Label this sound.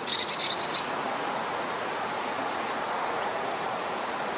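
bird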